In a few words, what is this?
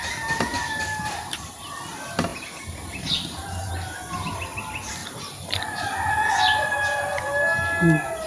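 rooster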